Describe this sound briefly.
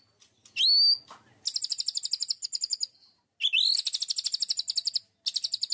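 White-rumped shama singing.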